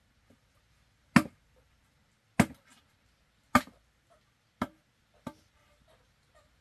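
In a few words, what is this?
chopping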